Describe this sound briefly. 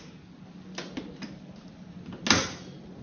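A retractable passenger foot peg on a Honda Dio scooter being pushed and folded by hand: about six sharp plastic-and-metal clacks.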